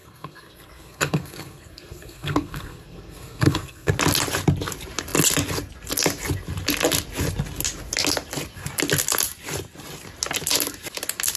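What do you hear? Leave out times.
Thick cream-coloured slime being kneaded, pressed and stretched by hand, making sticky crackles and pops.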